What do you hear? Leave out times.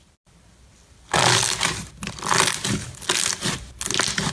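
Clear slime squelching and crackling as hands press and stretch it, in two runs of about four bursts each with a short pause between.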